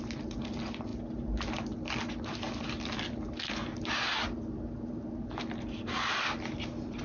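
A wooden spoon stirring a poke bowl of rice, salmon and vegetables in a paper bowl: light scraping and rustling of the food, with two louder swishing strokes about halfway through and near the end.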